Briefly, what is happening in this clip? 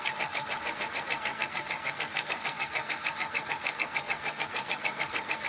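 Brother 10-needle embroidery machine stitching at speed, its needle bar hammering in a fast, even rhythm while it sews a patch border.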